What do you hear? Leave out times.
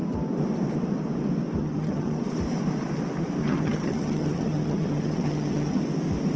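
Ocean surf breaking and washing onto a beach of rounded cobblestones: a steady rush of waves. Wind on the microphone adds irregular low thumps.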